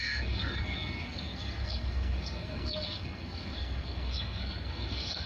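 Small birds chirping and calling, with one louder call near the start, over a low steady rumble from a diesel locomotive running away into the distance.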